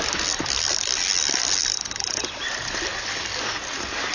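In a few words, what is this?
fishing reel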